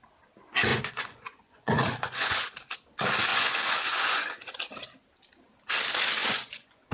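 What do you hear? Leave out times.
A cardboard box being opened by hand and its contents lifted out in a plastic bag.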